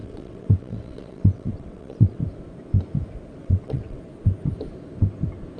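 A steady low thumping beat: a strong thump about every three-quarters of a second, with weaker thumps between.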